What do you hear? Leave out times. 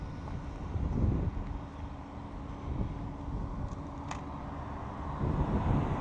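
Rumble and wind noise from a camera riding on a radio-controlled car running over rough asphalt.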